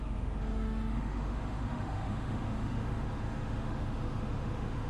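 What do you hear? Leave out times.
Zoomlion 70-metre truck-mounted concrete pump running its engine and boom hydraulics while the boom is being folded.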